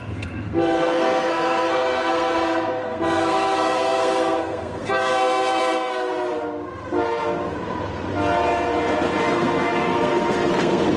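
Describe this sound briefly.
Diesel freight locomotive's multi-note air horn sounding about six blasts as the train approaches.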